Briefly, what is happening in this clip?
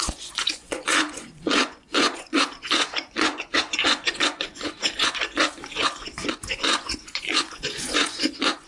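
Close-miked ASMR chewing of a large mouthful of gimbap: dense, rapid crunching and chewing.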